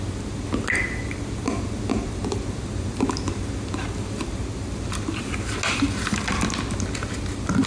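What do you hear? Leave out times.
A small plastic bottle of slime being handled and opened: scattered clicks and crinkles of the plastic.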